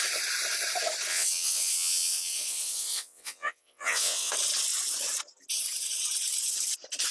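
Aerosol spray paint can hissing in long bursts. The hiss cuts off abruptly for about a second around three seconds in, and briefly twice more.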